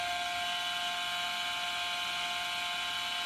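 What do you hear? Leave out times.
Water transfer printing line running: a steady machine whine of several constant tones over a low hum, from the line's motors and blowers.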